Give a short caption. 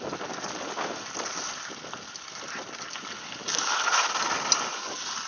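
Wind rushing over a helmet camera's microphone on a fast mountain bike descent, with the hiss of tyres rolling over a gravel track.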